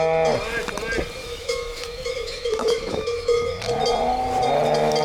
Tolmin, Slovenia - Cows with bells passing.
A shepherd chases cows to a nearby meadow. Lom Uši pro, MixPre II